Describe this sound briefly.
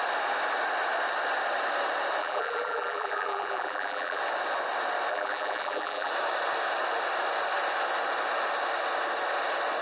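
Steady rushing noise of a boat under way on a river, engine and water together.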